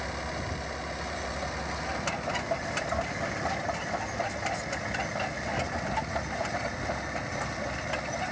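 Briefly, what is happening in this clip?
Vintage crawler bulldozer's diesel engine running steadily while the machine pushes soil.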